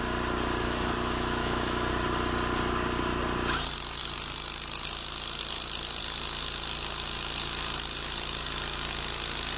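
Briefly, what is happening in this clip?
Corded rotary hammer drill boring a 25 mm anchor hole into concrete, a steady hammering drone with a high rasp.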